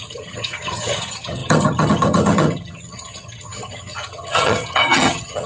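A wooden spatula scraping and knocking against a metal cooking pot of simmering mutton curry, in two short bouts, over a steady low hum.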